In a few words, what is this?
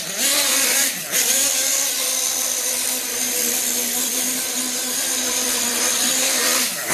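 nitro RC engine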